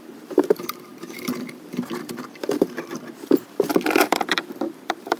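Metal nuts and bolts being set down one by one around the edge of a cardboard stencil to weigh it flat: faint, irregular clicks and taps, busier in the second half.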